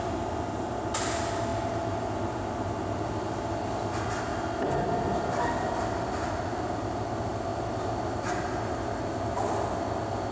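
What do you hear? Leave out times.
Steady machinery drone of a steel fabrication shop, broken by several sharp metal clanks.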